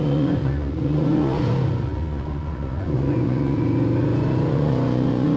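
Yamaha VMAX's 1200cc V4 engine running under load: the engine pitch dips about a second in, then climbs steadily again as the bike accelerates.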